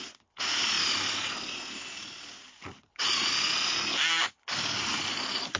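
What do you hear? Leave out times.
Cordless drill with a spade bit boring into a softwood batten.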